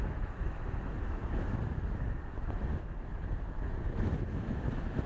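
Wind buffeting the microphone on a moving motorcycle: a loud, steady low rumble with the bike's engine and road noise blended underneath.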